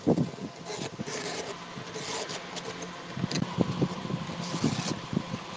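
Ballpoint pen scratching across a pine board while tracing around a cutting disc, in several short strokes, with a few soft knocks of the disc and hands on the wood.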